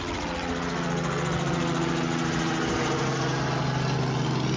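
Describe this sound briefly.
A single-engine Cessna's piston engine and propeller running as it taxis past at close range.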